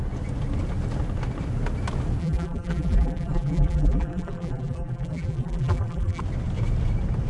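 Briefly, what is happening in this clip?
Inside the cab of a Nissan Navara pickup driving on a laterite dirt road: a steady low rumble of engine and tyres on the loose surface, with scattered small knocks and rattles.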